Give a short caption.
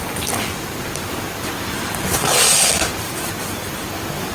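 Thread being drawn through fabric stretched taut in an embroidery hoop.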